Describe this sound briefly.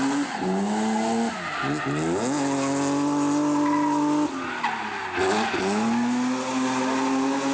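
Competition car engine revving hard, its pitch falling and rising again and again, with tyres squealing and skidding.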